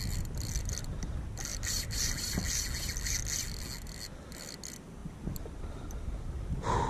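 Spinning reel's drag buzzing in quick stuttering runs as a large amberjack pulls line off against it: the fish is still taking line. The runs come at the start and again from about one and a half to three and a half seconds in, over low water and hull noise.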